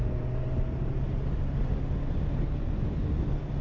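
1987 Kawasaki ZL1000's four-cylinder engine pulling in fifth gear as the bike accelerates from about 45 to 65 mph, its steady note stepping up a little in pitch near the end. Heavy wind rush over the microphone from riding at speed.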